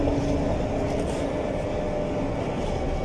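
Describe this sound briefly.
Mercedes-Benz O345 city bus with a ZF 4HP-500 automatic gearbox under way.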